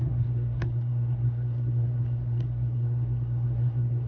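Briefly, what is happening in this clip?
A steady low hum throughout, with a few faint, scattered ticks from a lock pick working the pins inside a Mul-T-Lock Junior cylinder.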